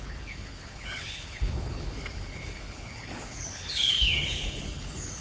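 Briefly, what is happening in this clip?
High-pitched animal calls: a few faint chirps.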